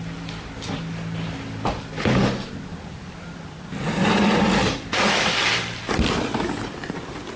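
A cardboard box being unpacked on a glass table: a thump about two seconds in, then scissors cutting the packing tape and cardboard scraping and rustling, with a couple of sharp clicks of handling near the end.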